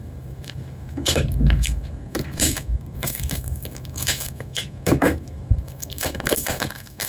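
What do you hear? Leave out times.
Glitter slime being squeezed out of a plastic piping bag by hand.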